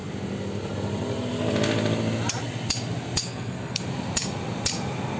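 Light hammer taps on the exhaust valve of a Yamaha Mio i 125 cylinder head during valve removal: about six sharp metallic taps roughly half a second apart, starting a little before halfway through, over a steady low hum.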